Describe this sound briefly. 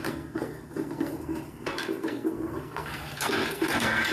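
Small metal clicks and rattles of a screwdriver turning a terminal screw and wires being handled at the wiring terminal of an electric water heater.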